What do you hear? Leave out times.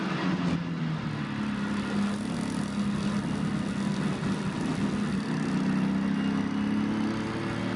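BMW E46 325ti Compact's 2.5-litre straight-six engine, heard from inside the cabin while driving hard on a wet track.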